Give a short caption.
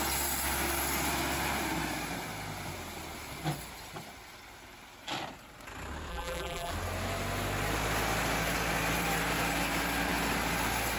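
Massey Ferguson 385 tractor's diesel engine working under load, revving up and easing off in three waves as it ploughs through water, with splashing and churning around the wheels. A few short knocks come in the quieter stretches.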